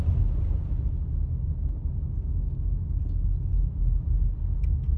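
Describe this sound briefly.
Steady low rumble of a car driving, heard from inside the cabin: engine and tyres on a wet road.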